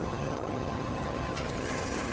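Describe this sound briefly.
Cincinnati-Milacron 18C CNC turning center running.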